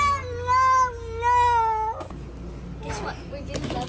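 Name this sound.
child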